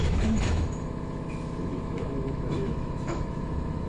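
Inside a BKM 321 trolleybus: a steady hum with a thin steady whine, a short burst of knocking and rattling in the first second, and a few lighter clicks after.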